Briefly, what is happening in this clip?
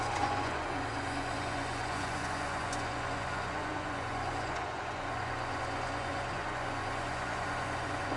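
Timber truck's diesel engine running steadily to drive the loader crane's hydraulics, with steady whining tones that shift in pitch as the crane moves.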